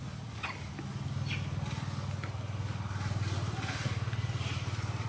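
Low, steady hum of an engine running, growing louder about a second in.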